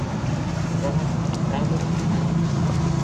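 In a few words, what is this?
engine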